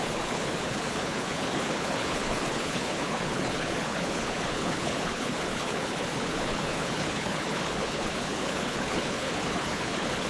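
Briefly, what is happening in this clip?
Steady rush of a fast-flowing river, an even hiss with no clear breaks.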